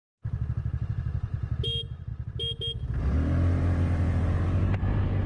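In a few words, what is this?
scooter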